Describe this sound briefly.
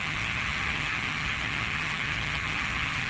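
Small stream bubbling and running steadily, an even rush of water that never breaks or changes.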